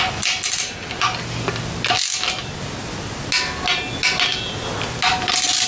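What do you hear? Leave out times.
Metal hand tools on an engine: a socket ratchet clicking and tools clinking against metal in scattered short bursts, over a steady low hum.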